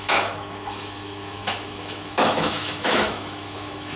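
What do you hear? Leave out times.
Tormek sharpening machine running with a steady low hum, while a serrated knife blade scrapes and knocks against the grinding stone and support in several short bursts.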